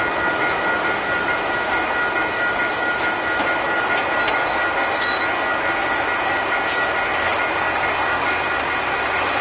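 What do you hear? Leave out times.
A freight train rolls past with a steady rumble and clatter of wheels on rail, and a thin, steady high squeal runs over it. After a sudden cut, a level-crossing bell rings in a fast, even pulse.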